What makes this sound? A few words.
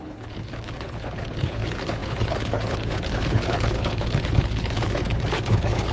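rain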